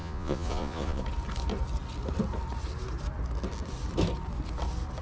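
Soft rustling and scattered small clicks as gloves and their plastic hang-tags are handled and a glove is pulled onto a hand, with a louder click about four seconds in, over a steady low rumble.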